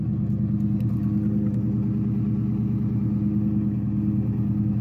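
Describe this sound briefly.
2004 Ford Mustang GT's 4.6-litre V8 idling steadily after a cold start, heard at the rear of the car near the exhaust.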